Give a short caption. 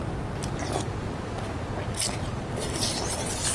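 A person quietly chewing a mouthful of beef noodle soup.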